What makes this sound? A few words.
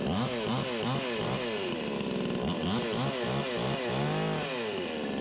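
chainsaw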